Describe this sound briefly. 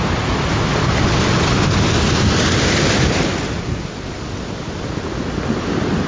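Ocean surf.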